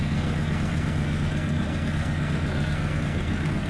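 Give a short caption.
Motorcycle engine idling steadily but rough, misfiring on one cylinder so that it is only running on three cylinders, a sign of a faulty ignition coil or HT lead.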